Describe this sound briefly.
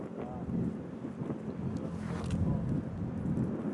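Wind buffeting the camera's microphone outdoors, a steady rumbling noise with uneven gusts.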